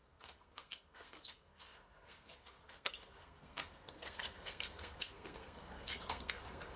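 Close-up biting and chewing of crispy fried chicken: a run of sharp crunches and crackles, growing louder and busier from about three seconds in.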